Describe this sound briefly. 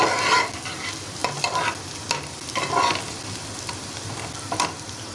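Sliced onions sizzling in hot oil in a metal pan as they brown.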